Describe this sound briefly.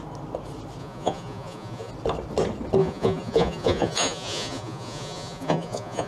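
Light metallic clinks and taps of metal parts being handled and fitted onto the gearbox output shaft of a Royal Enfield Bullet 500 engine during primary drive reassembly.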